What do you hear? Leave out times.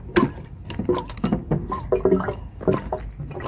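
Fuel injector cleaner glugging out of an upturned can through a plastic spout into a car's fuel filler neck.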